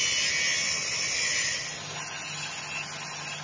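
Gravity-feed air spray gun hissing steadily as it sprays paint, the hiss turning thinner and higher about halfway through, over a steady low engine hum.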